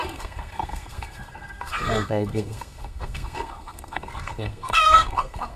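Free-roaming chickens clucking, with one loud, high-pitched call about five seconds in.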